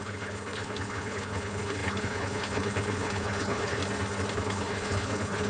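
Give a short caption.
Myford metalworking lathe switched on, its electric motor and belt-driven headstock starting up at once and running with a steady hum.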